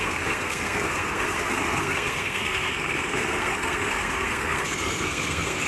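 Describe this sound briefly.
Small engine of a portable drum concrete mixer running steadily under load, with no pauses.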